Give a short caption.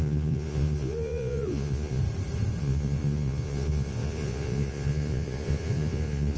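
Engwe Engine Pro electric bike riding at speed: wind buffets the microphone over a steady electric motor whine and the hiss of fat tyres on a wet road.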